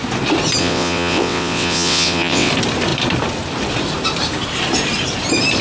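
Caged fur-farm animals moving about in wire-mesh cages: scattered clicks and rattles of claws and bodies on the cage wire, with brief high squeaks.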